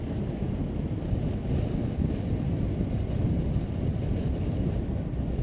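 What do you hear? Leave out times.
Steady wind rush and buffeting on the microphone of a handlebar-mounted GoPro on a road bike moving at speed. It is a dense low rumble that does not let up.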